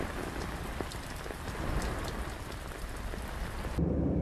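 Steady rain falling on leafy shrubs and tree stumps, a dense hiss full of fine drop ticks. About four seconds in it cuts off abruptly to the low, steady drone of an airliner cabin in flight.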